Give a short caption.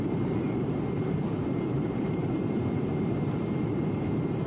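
Steady cabin noise of a Boeing 777-200ER in its climb: the drone of its Pratt & Whitney PW4000-series turbofans and the rush of air past the fuselage, with a thin, steady high whine over it.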